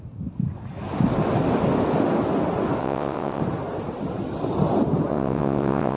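Sea surf breaking on a beach: a steady rush of waves that swells up about half a second in, with wind gusting on the microphone.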